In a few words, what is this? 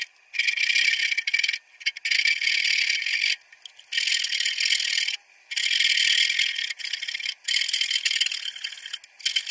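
handsaw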